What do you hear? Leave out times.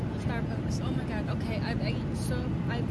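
Steady cabin noise of an airliner in flight: a constant low roar of the engines and rushing air, unchanging throughout.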